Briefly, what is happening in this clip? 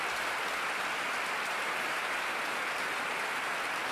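Large crowd applauding steadily.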